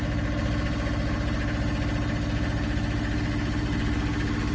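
Perkins 402D-05G two-cylinder, half-litre, liquid-cooled diesel engine of an Aurora generator, running steadily at its constant 1800 RPM generator speed, with a steady hum.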